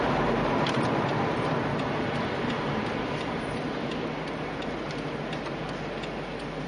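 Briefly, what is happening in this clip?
Car running in city traffic, heard from inside its cabin.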